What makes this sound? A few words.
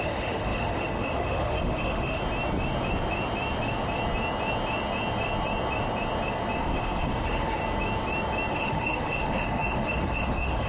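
warning alarm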